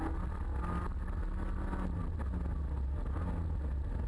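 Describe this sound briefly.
Autocross car's engine heard from inside the stripped, roll-caged cabin, loud with a heavy low drone.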